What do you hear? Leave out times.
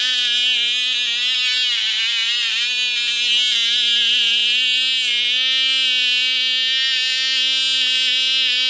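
Cox .049 two-stroke glow engine on a small RC model plane running flat out with a high-pitched whine.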